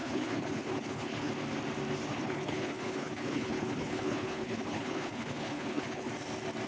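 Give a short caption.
Electric arc welding on black iron pipe: the arc crackles and sizzles steadily as the weld bead is laid, over a steady machine hum.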